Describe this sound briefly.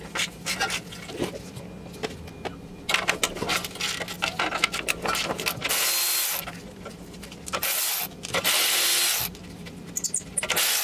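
Cordless ratchet undoing the 13 mm nuts on the exhaust flex-pipe-to-catalytic-converter flange.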